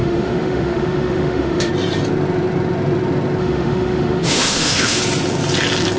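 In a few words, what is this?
sizzling oil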